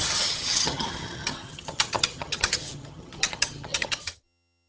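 Typing on a computer keyboard: irregular key clicks, after a brief noisy rustle at the start. The sound cuts off abruptly to silence shortly before the end.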